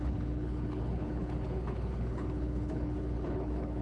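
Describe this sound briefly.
Hitachi mini excavator's diesel engine running steadily under the cab, with a hydraulic whine that breaks off now and then as the boom and bucket move soil.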